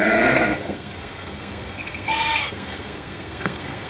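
Sheep bleating faintly, twice: one bleat at the start and a second, quavering one about two seconds in.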